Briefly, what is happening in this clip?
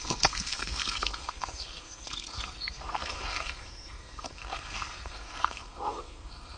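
Water sloshing and trickling in a bottle as someone drinks from it with the head tipped back, with small irregular clicks throughout.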